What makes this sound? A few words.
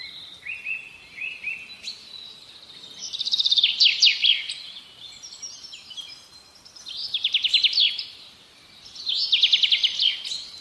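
bird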